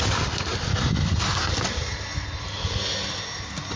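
Cardboard packaging rustling and knocking as the box is handled. About halfway through it gives way to a fainter, steady low drone.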